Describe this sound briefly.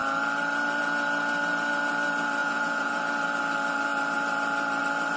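Miele washing machine's motor whining steadily while it tries to spin a drum full of water and suds, its pitch wavering and sagging a few times. The excess foam is holding the drum back so the spin cannot get going.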